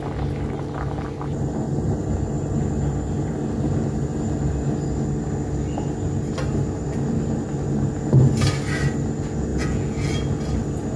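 Light kitchen clinks of pots and utensils over a steady low hum, with a louder knock and a brief scrape about eight seconds in, beside a pot of curry simmering on the stove.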